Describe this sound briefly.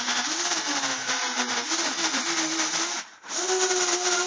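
Makita chainsaw running at speed as it carves into a fig trunk, its pitch wavering and sagging as the chain bites into the wood.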